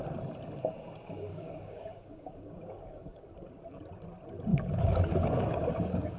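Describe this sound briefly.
Scuba diver breathing through a regulator underwater.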